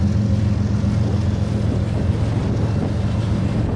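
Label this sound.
freight train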